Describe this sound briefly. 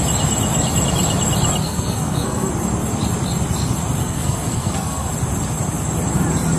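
Insects chirping: a steady high trill throughout.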